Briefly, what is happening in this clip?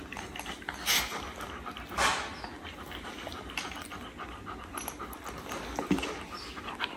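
Two year-old Kangal dogs play-fighting, panting steadily, with a handful of sharp clicks scattered through.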